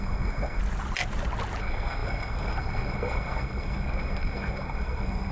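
Wind rumbling on the microphone over faint lapping of shallow water, with one sharp click about a second in.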